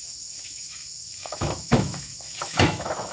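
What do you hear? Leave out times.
A steady high drone of insects.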